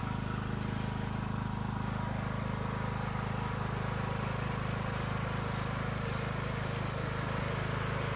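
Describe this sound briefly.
Yard Machines 14.5 HP riding lawn mower running steadily as it drives across the grass: an even engine drone with a faint steady whine above it.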